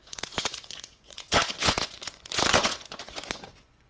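A baseball-card pack wrapper crinkling and tearing in three main bursts, with smaller crackles near the end, as a pack is torn open and handled.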